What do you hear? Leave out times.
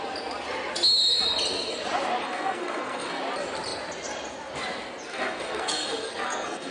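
Crowd and players' voices in a reverberant gym during a basketball game, with a basketball bouncing on the hardwood floor.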